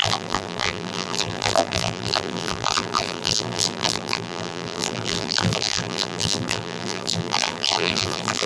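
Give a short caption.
Tarot cards being shuffled by hand: irregular soft clicks and snaps as cards slide and slap against the deck.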